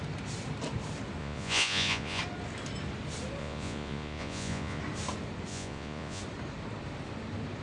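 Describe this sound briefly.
Scattered light metallic clicks and knocks of hand work on a stripped diesel engine and its wiring harness, over a steady low background hum.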